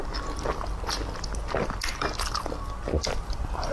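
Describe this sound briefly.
Close-miked eating of youmian kaolaolao, soft honeycomb oat-flour rolls in spicy soup.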